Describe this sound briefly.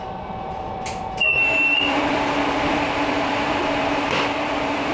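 AC TIG welding arc on aluminum, set to 110 amps, buzzing steadily while a puddle is formed.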